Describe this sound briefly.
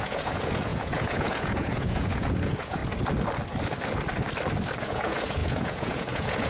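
Mountain bike riding fast down a rough dirt trail: a steady rush of wind and tyres over dirt and stones, with dense rattling and knocking from the bike.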